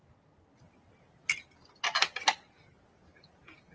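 A few short, faint clicks and taps from eating with a fork and chewing: one about one and a half seconds in, then a quick cluster of several about two seconds in.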